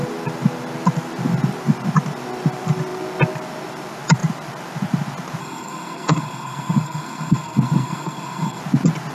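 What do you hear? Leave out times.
Computer keyboard keys being typed, irregular clicks and soft taps with a few sharper strokes.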